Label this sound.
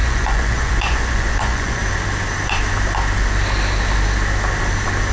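mouse click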